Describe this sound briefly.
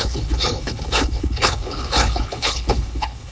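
Screwdriver turning hose clamps snug: a run of small, irregular clicks and ticks over a faint low rumble.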